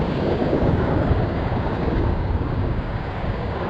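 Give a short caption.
Ocean swell washing and surging over coastal rocks, with wind buffeting the microphone.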